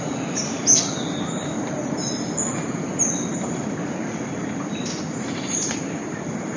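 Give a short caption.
Tropical rainforest dawn chorus: many birds chirping and calling over a continuous high-pitched insect drone and a steady low background hiss.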